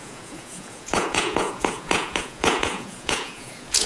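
Chalk writing on a chalkboard: a quick series of about ten sharp taps and short strokes, starting about a second in and stopping shortly before the end.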